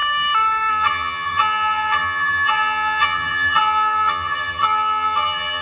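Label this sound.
police siren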